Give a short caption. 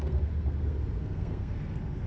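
Steady low road rumble of a moving vehicle as heard from inside the cabin.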